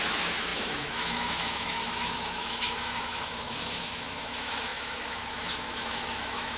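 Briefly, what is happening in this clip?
Handheld shower head running, a steady spray of water splashing over a child and into a bathtub.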